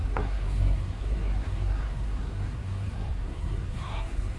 Children playing at Turó Parc in Barcelona